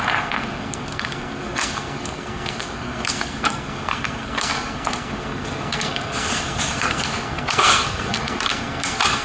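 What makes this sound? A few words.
metal clicks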